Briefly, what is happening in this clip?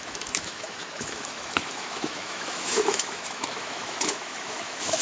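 Creek water running over rocks, a steady rush, with scattered sharp clicks and knocks throughout.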